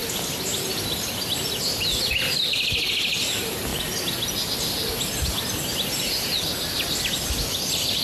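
Small forest birds calling with short high chirps, with one loud, fast, rattling trill about two and a half seconds in and another run of calls near the end.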